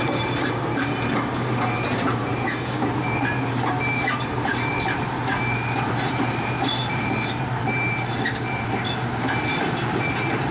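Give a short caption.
Kobelco SK350 crawler excavator travelling at top speed.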